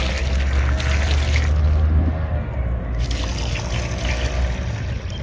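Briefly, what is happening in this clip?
Wood fire being lit in a clay chulha and catching, with a hissing rush of noise that comes and goes in patches.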